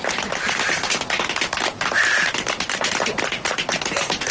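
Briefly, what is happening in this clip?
A small group of people clapping and applauding, many quick, uneven claps overlapping.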